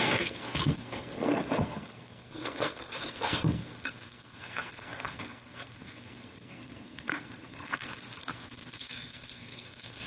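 A cardboard watch box being handled and opened: a scraping rustle as the sleeve slides off, soft knocks as the box and lid are set down, then a sharp click and light rustling as the foam pad is lifted and the watch taken out.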